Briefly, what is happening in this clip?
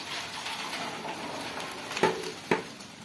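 A metal ladle clinking and knocking against a steel pot of boiled rice.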